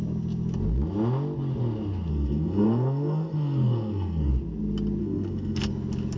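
Drift car's engine heard from inside the cabin. It idles steadily, is revved twice in the first half with pitch rising and falling each time, then settles back to idle. A sharp click comes about five and a half seconds in.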